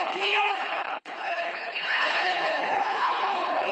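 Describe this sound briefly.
Several people shouting and yelling over one another in a large gym, with no clear words; short rising-and-falling calls overlap throughout.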